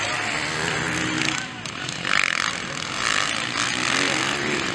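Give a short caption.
Motocross bike engines revving, their pitch rising and falling again and again as the riders work the throttle through the track's turns.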